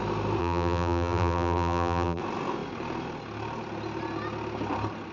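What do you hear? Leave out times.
JCB backhoe loader's diesel engine working as the front bucket scoops and lifts a load of broken bricks.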